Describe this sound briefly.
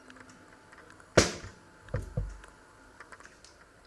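Touch-control electric cooktop beeping as its control pads are pressed.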